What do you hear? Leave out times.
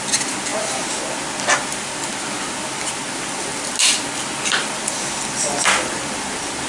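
Sharp clicks and taps of a metal utensil against a dish, about half a dozen spread apart.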